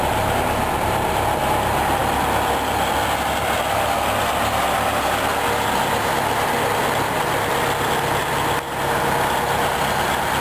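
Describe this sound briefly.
Detroit Diesel 8V71 two-stroke V8 diesel in a 1972 Flxible New Look bus, idling steadily.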